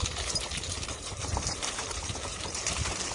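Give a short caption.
Ride noise from a Gotway MSX electric unicycle rolling over bumpy grass: a steady wind rumble on the microphone with irregular clicks and knocks.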